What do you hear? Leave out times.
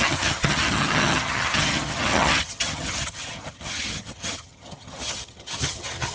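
Packed snow crunching and scraping, with clothing rustling, as people crawl on hands and knees through a low igloo entrance; an irregular run of rough, crackly noise.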